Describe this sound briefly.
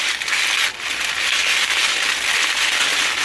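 Tissue paper being unwrapped and crumpled by hand, a steady crinkling rustle with many small crackles.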